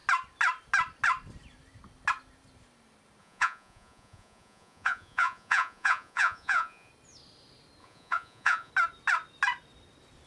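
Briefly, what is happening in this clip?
Wooden turkey box call, handmade some fifty years ago, worked by hand in yelping runs.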